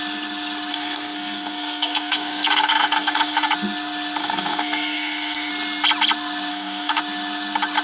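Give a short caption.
A small CNC router cutting a folding-knife handle scale with a spindle-mounted end mill: a steady machine whine with tones that shift and glide in pitch as the cut moves.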